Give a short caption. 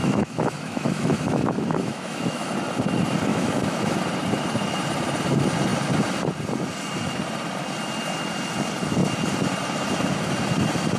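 Agusta A109 Power twin-turbine helicopter running up on the ground.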